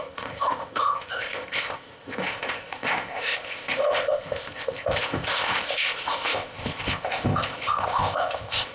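Puppies whimpering in short, high squeaks that come in small clusters, with scattered clicks and scrapes from their movement in the pen.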